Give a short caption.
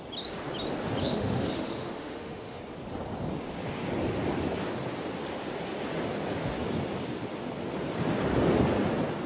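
Ocean waves washing in, swelling and falling in several surges.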